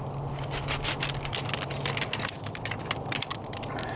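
Metal poles of an ultralight folding camping chair being handled and fitted together: a quick run of sharp clicks and rattles, loudest in the middle, over a crackling campfire.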